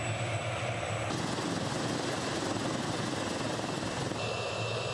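Small MD 500-type turbine helicopter running on the ground with its rotor turning: a steady low rotor beat under a constant turbine whine and blade noise. The sound shifts abruptly twice.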